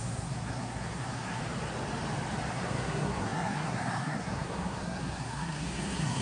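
Steady background vehicle noise: a continuous low engine hum under an even hiss of traffic.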